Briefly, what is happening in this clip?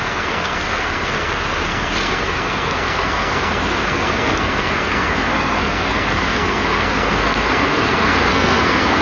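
Steady rushing noise that slowly grows louder as a train approaches the closed level crossing.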